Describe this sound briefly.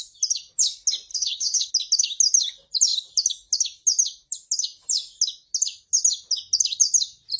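Saffron finches calling and singing.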